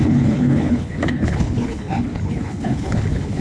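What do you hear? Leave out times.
A bus driving along a road, heard from inside by an open window.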